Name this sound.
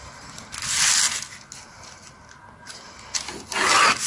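paper rubbing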